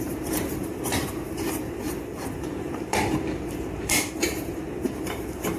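Aluminium pressure cooker lid being unlocked by its top handle after cooking: metal clicks and scrapes, with two sharp louder clicks about two and a half and three and a half seconds in. A steady low hum runs underneath.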